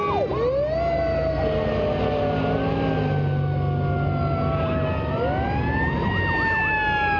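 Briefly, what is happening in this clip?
Several fire truck sirens sounding at once as the trucks pass.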